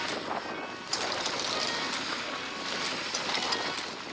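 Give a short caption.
Mountain bike rolling fast down a rocky dirt trail.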